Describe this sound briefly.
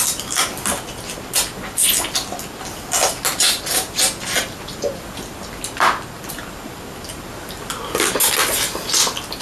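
Close-up eating of boiled Dungeness crab by hand: irregular smacking and sucking clicks of mouth and fingers as the meat is picked from the shell.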